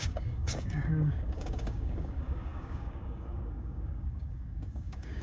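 Steady low rumble inside a car cabin, with a few light clicks and one short, low coo-like sound in the first second and a half.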